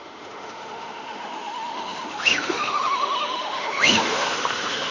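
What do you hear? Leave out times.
Radio-controlled scale trucks driving through mud and water: electric motor and gear whine rising and falling with the throttle.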